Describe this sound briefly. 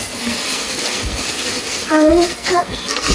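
Mostly quiet room tone.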